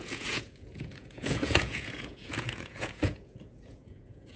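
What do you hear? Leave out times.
Bubble wrap and plastic packaging crinkling, with the cardboard box rustling, in irregular bursts as hands shift a boxed electric motor and its cables.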